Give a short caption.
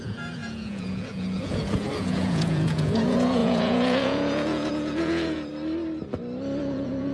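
Rally car's engine at full throttle, growing louder as the car approaches and passes close.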